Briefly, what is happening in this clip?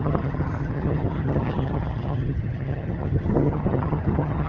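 Union Pacific diesel-electric freight locomotives working at heavy throttle as they move away, a steady low engine rumble.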